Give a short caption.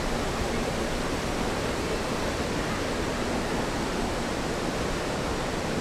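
Indoor water park ambience: a steady wash of rushing, splashing water from the wave pool and fountains, with faint voices of swimmers mixed in.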